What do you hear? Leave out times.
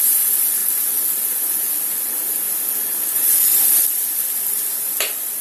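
Zucchini fritters frying in hot oil.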